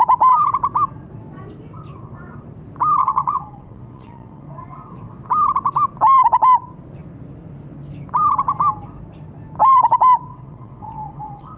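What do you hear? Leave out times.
Zebra doves (perkutut), a silver-coloured bird and a local one, cooing in duel.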